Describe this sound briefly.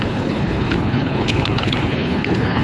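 Steady city street noise of traffic on a snowy road, with wind on the microphone.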